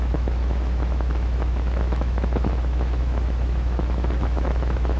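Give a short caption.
Surface noise of an old film soundtrack where no sound was recorded: steady hiss and a low hum.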